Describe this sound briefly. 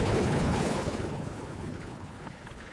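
Sea waves breaking on a shore.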